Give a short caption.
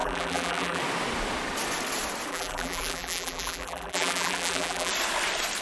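Sea waves washing over rocks and pebbles, a steady rush of surf that shifts in level and tone several times.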